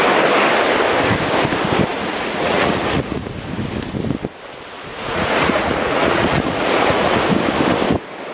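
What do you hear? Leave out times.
Sea surf washing against shoreline rocks, with wind blowing across the microphone.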